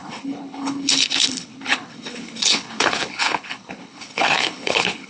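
Paper and cardboard tablet packaging rustling and scraping as the paper sleeve is handled and lifted from the box tray: a string of short, crisp scrapes, the loudest about two and a half seconds in.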